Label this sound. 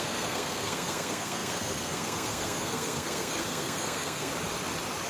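stream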